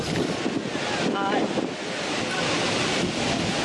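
Wind rumbling on the microphone over the low chatter of a crowd standing close by, with a brief voice about one and a half seconds in.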